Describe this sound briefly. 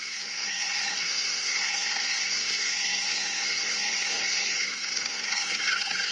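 Stone CNC router drilling into a stone slab with a water-cooled drill bit.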